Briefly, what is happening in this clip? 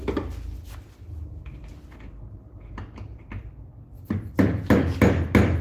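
Hammer blows on a seized metal fitting of an air compressor, struck to make it turn.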